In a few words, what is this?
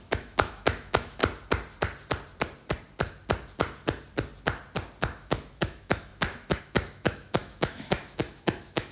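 head massage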